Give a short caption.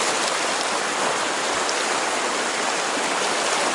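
Steady rushing of river rapids around a canoe, a loud even hiss of whitewater.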